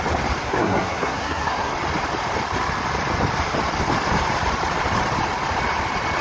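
Wind buffeting the microphone over the steady rumble of a vehicle travelling along a road.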